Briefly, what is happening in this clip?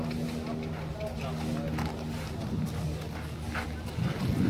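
A thoroughbred's hooves walking on a gravel path as it is led, with people talking in the background.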